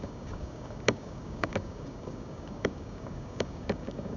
in a march. tree cracking in wintery frost
Lithuania, January 2011